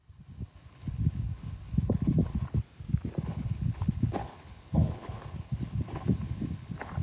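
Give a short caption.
Footsteps on gravel as a handheld phone camera is carried.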